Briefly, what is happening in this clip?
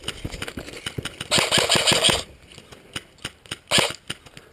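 Airsoft gunfire.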